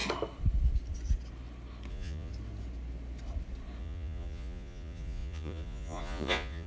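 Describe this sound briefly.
Small clicks and scrapes of a Spyderco Manix2 Lightweight folding knife and a small screwdriver being handled while its body screws are fitted.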